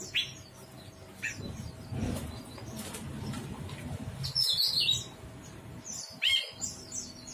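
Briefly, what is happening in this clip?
Caged brinji kelabu bulbul calling.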